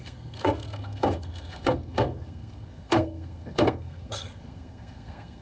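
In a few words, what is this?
knocks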